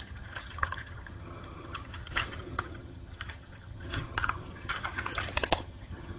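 Small screwdriver backing a screw out of a toy RC car's plastic battery cover: faint, scattered clicks and scrapes of metal on plastic, and the cover comes away near the end.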